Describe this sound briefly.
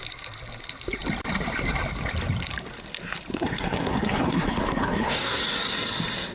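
Scuba diver breathing through a regulator underwater.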